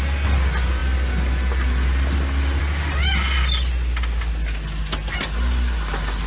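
Soviet UAZ off-roader's engine pulling steadily in a low drone as it climbs a rocky dirt track, heard from inside the cab. A short rising squeak comes about halfway, and a few knocks and rattles follow a second or two later as the vehicle goes over the rough ground.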